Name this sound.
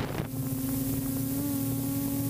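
drone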